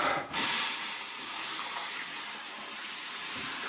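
Water turned on about a quarter-second in, then running steadily at full flow with an even hiss.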